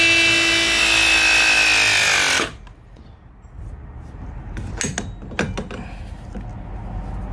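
Battery-powered ProPress press tool with a 1-inch Ridgid jaw crimping a copper fitting: the motor whines steadily for about three seconds, its pitch sagging slightly at the end, then cuts off suddenly as the press cycle completes. A few sharp clicks follow a couple of seconds later.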